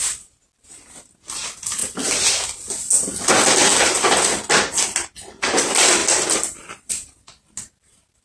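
A person tasting beer from a glass: a sip, then breathy mouth and nose sounds of breathing out, loudest about four and six seconds in.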